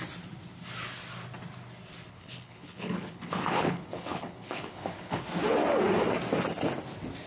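A zipper on the fabric carry case of a Goal Zero Boulder 100 solar panel is pulled open in several strokes, with fabric rubbing as the case is worked around the panel. A sharp click comes near the end.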